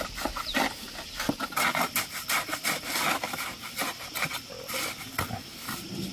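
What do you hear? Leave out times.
Irregular scrapes and taps of a hand float working the surface of a freshly poured concrete path.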